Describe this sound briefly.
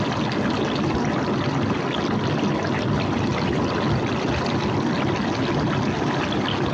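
Duck braised in soy sauce, cooked in its own oil with no water added, bubbling and sizzling steadily in a pot on a gas burner.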